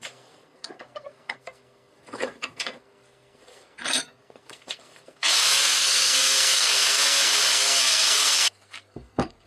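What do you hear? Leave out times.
Power grinders stripping rust from an old steel broad axe head.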